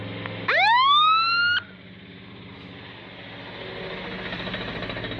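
Fire truck siren giving one short rising whoop of about a second, cut off sharply, over the truck's engine running. The engine grows louder near the end as the truck drives close past.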